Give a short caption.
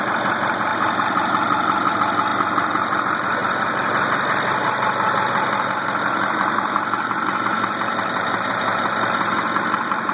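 Ford F-250's Power Stroke V8 turbo-diesel idling steadily.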